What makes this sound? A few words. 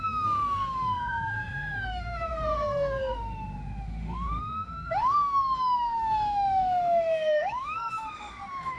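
siren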